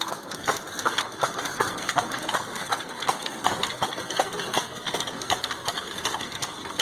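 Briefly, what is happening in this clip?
Old black desi Ruston-type single-cylinder diesel engine running steadily, driving a chakki flour mill through flat belts and a pulley line shaft: a dense, rapid clatter of engine, slapping belts and grinding stones.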